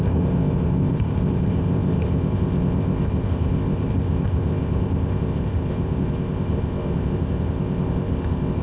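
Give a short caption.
Steady low hum of a Yamagata Shinkansen train standing at a station, its onboard equipment running while it waits, heard inside the passenger car. A few faint ticks sound here and there over the hum.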